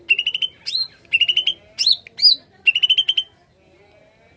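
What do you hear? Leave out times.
Greater green leafbird (cucak ijo) singing hard.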